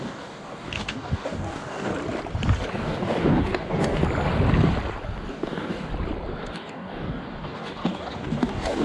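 River water rushing and splashing close to the microphone, with wind buffeting; the rush swells about halfway through, and a few sharp clicks.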